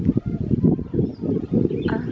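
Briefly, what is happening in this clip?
Wind buffeting the microphone outdoors: a loud, choppy low rumble, with a few faint bird chirps above it.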